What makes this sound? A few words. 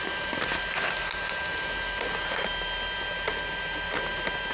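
electrical hum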